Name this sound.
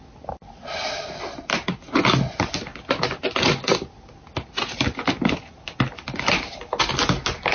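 handling noise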